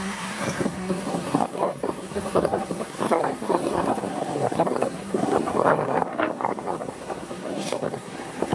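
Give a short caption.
Driving noise heard from inside a moving car.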